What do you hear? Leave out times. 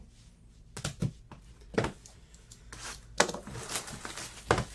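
Handling noise from small boxes and cards on a tabletop.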